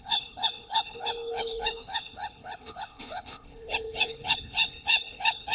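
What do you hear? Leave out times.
Wattled jacana calling.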